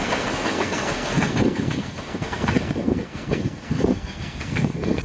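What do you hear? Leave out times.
CSX freight train's open-top hopper cars rolling past, steel wheels clattering over the rails and interlocking switches. The noise holds steady.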